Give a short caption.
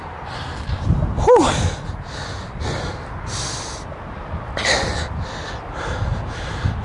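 A man breathing hard after a hill sprint, panting in quick, regular breaths close to the microphone.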